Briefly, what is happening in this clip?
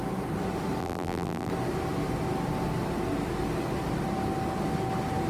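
Steady low background rumble with a thin, constant whine on top, unchanging throughout: continuous room or machinery noise.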